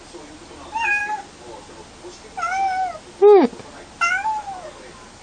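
A cat meowing four times in short calls over the first few seconds, the third the loudest and sliding sharply down in pitch.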